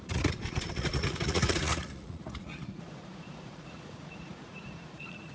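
Electric scooter rattling down concrete stairs: a dense clatter of quick impacts lasting about a second and a half. Then a faint, high, repeated beeping from a Lime scooter's alarm, growing louder near the end.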